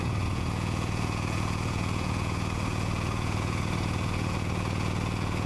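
Harley-Davidson Iron 883 Sportster's air-cooled Evolution V-twin running at a steady cruising speed through its stock muffler. The low 'du-du-du-du' exhaust beat comes through clearly, without the primary-chain rattle, because the primary chain has just been re-tensioned.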